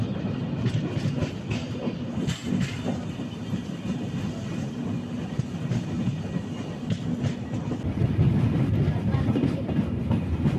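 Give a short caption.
Kongu Superfast Express's LHB coaches running along the track: a steady rumble with the wheels clacking over the rail joints.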